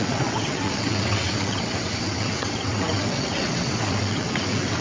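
Steady chirring of insects and crickets in forest, with a single sharp snap about two and a half seconds in.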